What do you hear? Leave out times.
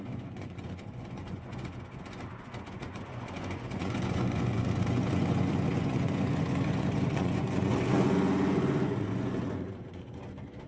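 383 stroker small-block V8 in a Chevy S10 pickup running.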